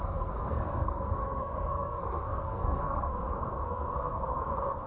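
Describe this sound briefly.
Uranus's radio emissions, recorded by the Voyager 2 spacecraft and converted into sound: a steady rumbling drone with held, humming tones over it.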